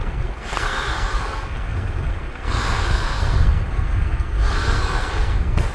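A person blowing hard by mouth into the valve of an inflatable sleeping mat: three long breaths of about a second each, with short pauses between. A low wind rumble on the microphone runs underneath.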